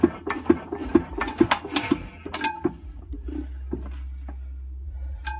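Imperial Super Diesel single-cylinder diesel hit-and-miss engine being cranked over by hand without firing: a rapid, uneven clatter of mechanical clicks that stops about three seconds in. Near the end comes a single metallic clink that rings briefly.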